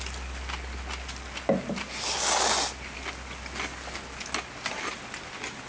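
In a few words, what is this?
noodle slurping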